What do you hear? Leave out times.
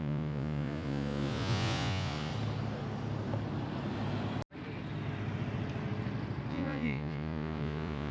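Road traffic on a multi-lane highway: cars and a motorcycle passing close by, a steady hum of engines and tyres that swells as each vehicle goes past.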